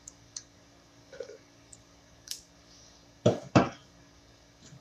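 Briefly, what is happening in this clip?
Handling a roll of black vinyl electrical tape at a metal breaker box.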